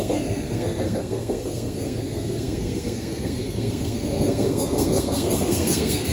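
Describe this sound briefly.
Freight train passing close by.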